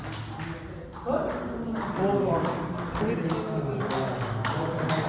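Table tennis ball clicking off rubber-faced rackets and the table during a serve and rally: a quick run of sharp, light taps. Voices talk over them from about a second in.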